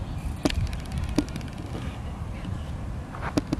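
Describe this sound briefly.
Birds chirping.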